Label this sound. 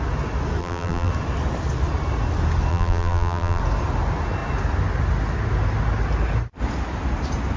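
traffic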